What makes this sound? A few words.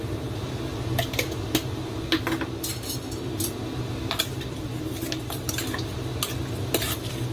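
spoon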